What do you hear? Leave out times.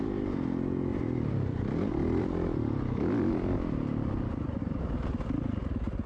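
Yamaha YZ450FX's 450 cc single-cylinder four-stroke engine revving up and down as the dirt bike is ridden around a motocross track. The pitch rises and falls again and again with throttle and gear changes.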